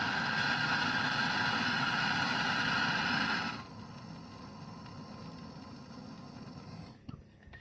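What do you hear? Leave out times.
Handheld gas blowtorch burning steadily with a loud hiss and a steady whistling tone as it heats an aluminium refrigerator cooling coil for soldering.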